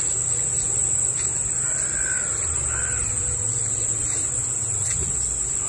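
Outdoor trail ambience: a steady high-pitched insect drone over a low rumble, with a bird calling twice, about two and three seconds in.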